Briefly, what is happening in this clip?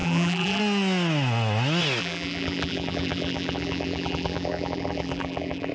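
Husqvarna 572 XP two-stroke chainsaw cutting into a black walnut trunk, its engine pitch dipping and rising as the chain bogs and frees in the wood.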